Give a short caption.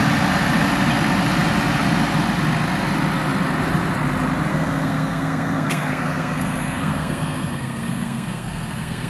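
JCB backhoe loader's diesel engine running under load as the front bucket pushes and levels soil.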